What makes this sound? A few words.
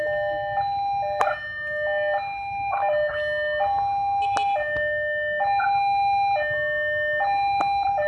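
level crossing alarm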